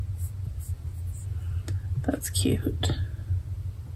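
A few softly whispered words about two seconds in, just after a single faint tap, over a low steady hum.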